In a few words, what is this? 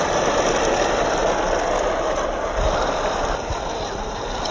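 RC truck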